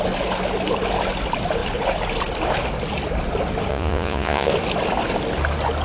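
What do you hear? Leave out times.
Shallow stream running and trickling over stones, with the splashing of hands and a stainless steel bowl in the water as raw chicken is rinsed.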